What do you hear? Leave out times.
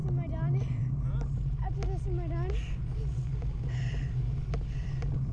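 Steady loud rumble of wind and vibration on a bike-mounted camera while riding over a bumpy dirt track.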